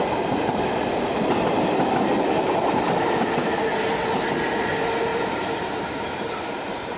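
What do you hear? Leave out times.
Electric commuter train running past close by, its wheels clattering over the rails and its motors whining in tones that rise slowly in pitch.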